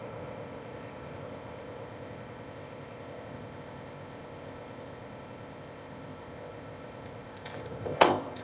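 Steady humming with a couple of fixed tones throughout. About seven and a half seconds in, a few sharp clinks and knocks as the glass coffee jar and spoon are handled and set down on the wooden table, the loudest knock first.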